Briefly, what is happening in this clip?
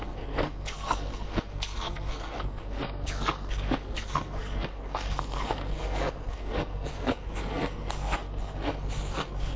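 Close-up eating: dense, rapid crunching and biting of hard pink balls, over a steady low hum.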